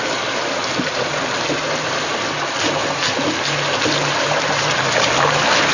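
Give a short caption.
Shallow rocky river running over stones while a Maruti Suzuki Gypsy's four-cylinder engine works through the water, growing steadily louder as the vehicle draws close.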